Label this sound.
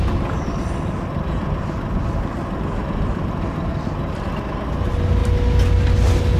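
ship engine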